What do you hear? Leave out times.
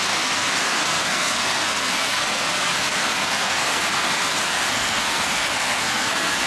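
Small mountain creek rushing over rocks.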